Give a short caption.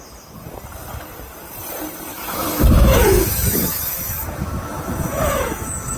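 A dirt jump bike rolling fast past the camera on packed dirt.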